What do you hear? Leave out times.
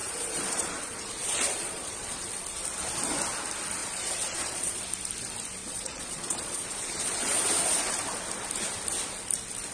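Rain pattering steadily.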